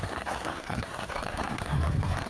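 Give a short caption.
Small wood fire crackling and hissing with a steady run of small pops.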